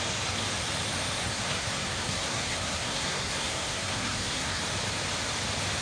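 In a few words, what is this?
waterfall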